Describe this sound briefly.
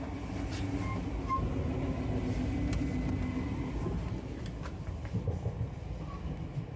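Carriage interior of a Merseyrail Class 508 electric multiple unit on the move.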